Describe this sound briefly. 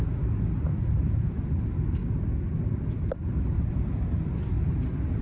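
Steady low background rumble of a large indoor hall.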